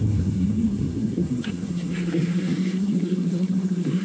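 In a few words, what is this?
trolling motor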